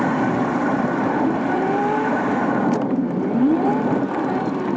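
Car driving, heard from inside an old MPV's cabin: a steady engine and road noise, with the engine's pitch rising and falling a few times as the car speeds up and slows.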